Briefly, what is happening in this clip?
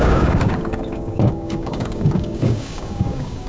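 A car's engine running with a steady low rumble.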